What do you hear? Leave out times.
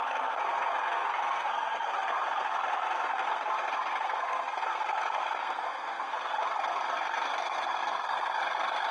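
Sound decoder of a Bachmann Class 37 model diesel locomotive, played through a pair of small megabass speakers.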